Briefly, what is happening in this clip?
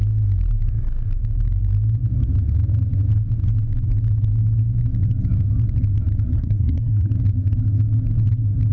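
Car driving, heard from inside the cabin as a steady low rumble of engine and road noise, muffled by the GoPro's sealed waterproof housing.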